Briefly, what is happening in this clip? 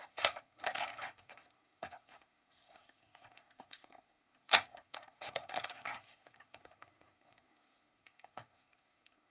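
Paper trimmer being handled and used to cut a strip of cardstock.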